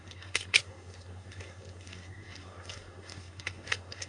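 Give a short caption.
Small metal parts of an e-bike battery lock barrel and its key clicking and tapping as they are handled and taken apart: scattered sharp clicks, some in quick runs of several, over a low steady hum. A brief louder noise opens it.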